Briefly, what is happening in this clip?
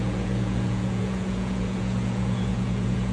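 A steady low mechanical hum.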